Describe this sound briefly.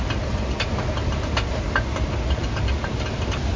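Water-driven stone grain mill grinding maize: the millstone turns with a steady low rumble, and the wooden feeder stick from the hopper taps against the turning stone in rapid, irregular clicks.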